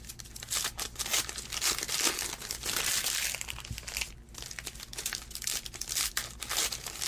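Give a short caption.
Plastic trading-card pack wrappers crinkling as they are handled and torn open, with cards shuffled in hand, in an irregular crackle full of sharp snaps.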